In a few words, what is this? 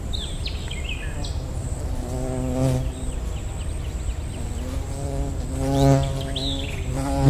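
insect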